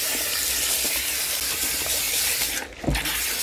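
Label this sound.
hair sprayer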